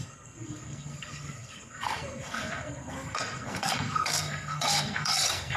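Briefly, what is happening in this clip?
Metal spatula scraping and knocking against a wok as sauce is stirred and scooped out.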